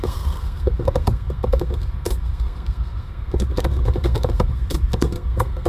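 Typing on a computer keyboard: irregular runs of key clicks, over a low steady hum.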